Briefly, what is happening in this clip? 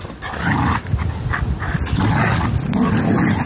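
Border collies play-growling while they tug on a disc in a game of tug of war.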